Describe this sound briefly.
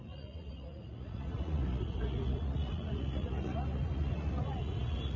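Roadside traffic noise.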